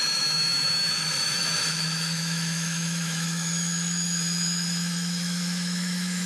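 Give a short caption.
Sud Aviation Gazelle helicopter starting up: the Turbomeca Astazou turboshaft's whine climbs steadily in pitch as the engine spools up, growing louder.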